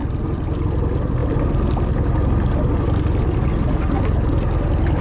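Boat underway at trolling speed: a steady low drone from the engine in gear, with water washing along the hull.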